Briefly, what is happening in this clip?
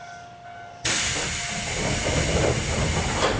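Keisei 3700 series train heard from inside the car.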